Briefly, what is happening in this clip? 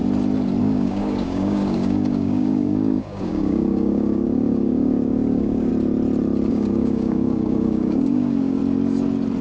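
Honda Pop's small single-cylinder four-stroke engine pulling under load on a rocky dirt track.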